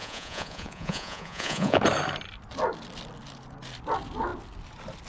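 A dog barking several short times, the loudest bark about two seconds in.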